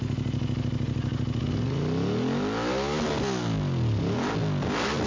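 Aprilia RS 457's parallel-twin engine, fitted with an aftermarket R9 Long exhaust muffler, idling steadily and then revved twice, each rev rising and falling back to idle.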